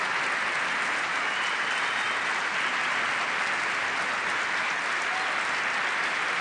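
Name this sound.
audience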